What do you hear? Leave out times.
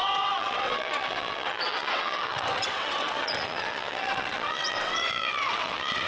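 Live basketball game in a gym: a basketball being dribbled on the hardwood floor, sneakers squeaking, and player and crowd voices, all echoing in the hall.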